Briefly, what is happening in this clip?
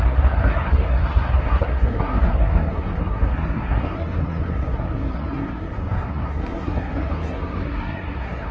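United Airlines Boeing 787-9 jet engines at takeoff thrust during the takeoff roll and lift-off: a deep rumble with a faint falling whine.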